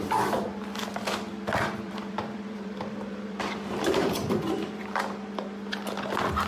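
Packaging being handled: cardboard boxes and a nylon drawstring bag rustling and knocking lightly several times, over a steady low hum.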